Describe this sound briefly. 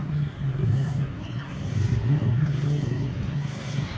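Road traffic: a motor vehicle's engine running with a steady low hum.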